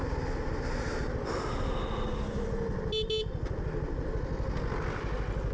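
Suzuki V-Strom SX 250 motorcycle engine running steadily at low road speed. About three seconds in, a vehicle horn beeps twice in quick succession.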